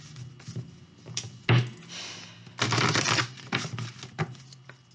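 A deck of tarot cards being shuffled and handled: sharp taps and flicks of the cards, with a dense burst of riffling about two and a half seconds in.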